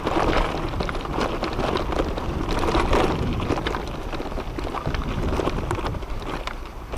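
Mountain bike rolling downhill over loose stony dirt and grass: tyres crunching on gravel, with the bike rattling in many quick sharp clicks over the bumps and a steady low rumble.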